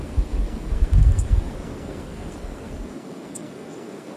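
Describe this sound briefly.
Steady outdoor hiss of flowing river water.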